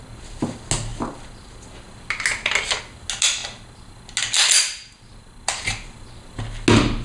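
Handguns being handled: a scattering of sharp metallic clicks and clacks from the magazines and mechanisms, with a heavier knock about six and a half seconds in.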